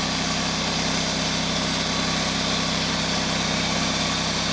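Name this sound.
sawmill engine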